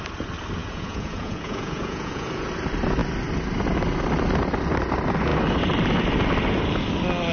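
Loud, steady rushing noise of a moving vehicle, wind on the microphone mixed with engine noise, growing a little louder in the second half.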